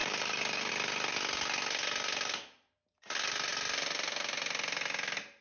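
Impact wrench with an inch-and-a-half socket hammering on a motorcycle's rear axle nut to loosen it, in two bursts of about two and a half seconds each with a short pause between them.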